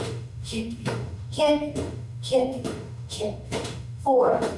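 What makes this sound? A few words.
voice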